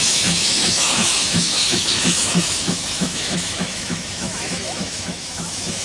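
Narrow-gauge steam tank locomotive pulling away with its cylinder drain cocks open: a loud steam hiss that slowly fades, over steady exhaust chuffs about three a second.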